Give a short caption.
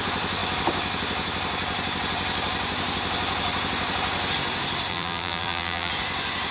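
Sawmill vertical band saw running steadily and ripping a teak log lengthwise: a constant machine drone, with a hissing cutting sound that comes and goes in long stretches and a couple of light knocks.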